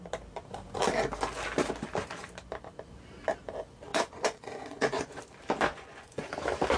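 Craft knife slitting the small tapes that seal a thin cardboard box, then the box being handled. It is a run of irregular short scrapes, clicks and taps.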